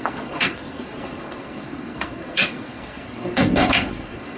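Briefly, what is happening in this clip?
Insects droning steadily, faint and high-pitched, broken by a few sharp knocks.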